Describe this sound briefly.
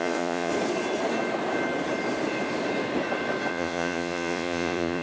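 Freight train of autorack cars and flatcars rolling past, a steady loud rumble and rattle of wheels over the rail joints. Thin, steady, high-pitched tones ring over the rumble.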